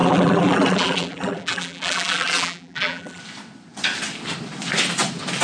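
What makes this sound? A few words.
barn door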